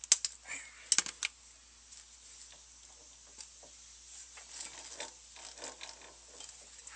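A few sharp metallic clicks and clinks in the first second and a half as the impact wrench's socket and extension are pulled off a front-suspension fastener, then only faint scattered knocks over a low steady hum.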